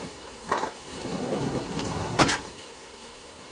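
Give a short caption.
Chicken-feed container being opened and shaken.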